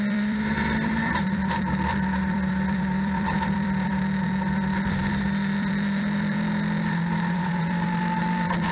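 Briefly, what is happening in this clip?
Mitjet race car's engine heard from inside the cockpit, running hard under load in fourth gear.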